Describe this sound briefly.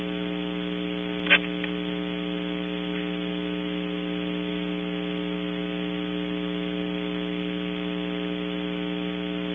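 Steady electrical hum on the nest camera's audio, a stack of even tones.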